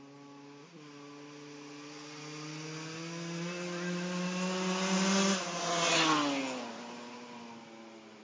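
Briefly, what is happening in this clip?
Dirt bike accelerating hard toward the listener and past, its engine note climbing and dropping back with each of about six upshifts and growing louder as it comes.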